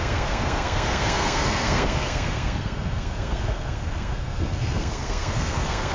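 Wind buffeting the microphone over small waves washing up a sandy beach: a steady rumble and hiss.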